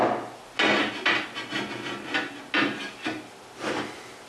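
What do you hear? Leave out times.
Aluminium base plate scraping and knocking against an aluminium extrusion frame as it is forced into a tight fit: a run of short scrapes and knocks.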